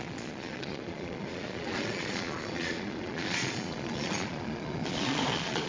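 Steady rushing roar of gas stove burner flames under a wok and a cooking pot, with a few light clinks of a metal ladle against aluminium pans.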